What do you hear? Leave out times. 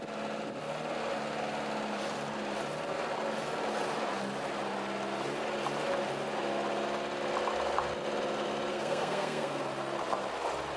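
1936 Hillman Minx car engine running as the car is driven off across gravel.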